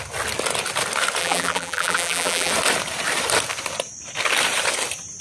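Dry leaf litter and twigs rustling and crackling as they are handled, with many small irregular crackles.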